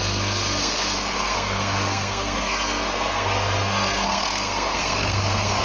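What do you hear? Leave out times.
Wheel loader's diesel engine running as the machine works its bucket.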